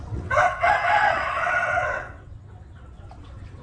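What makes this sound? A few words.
rooster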